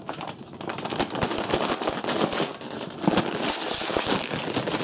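Crinkling and crackling of a Lay's potato chip bag as it is handled and pulled open, with a louder, sharper stretch of crinkling near the end.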